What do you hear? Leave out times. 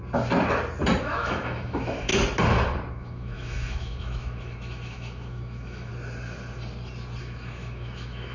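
Handling noise from a phone being moved against the sink counter.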